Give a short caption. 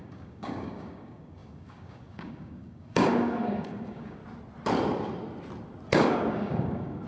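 Tennis rally on an indoor court.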